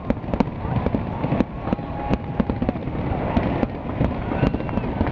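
Many fireworks going off at once: rapid, irregular bangs and pops over a constant crackle.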